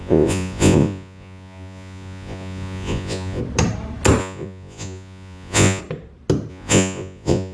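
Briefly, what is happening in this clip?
Hammer tapping to drive a tapered pin out of an old Pickering steam-engine governor.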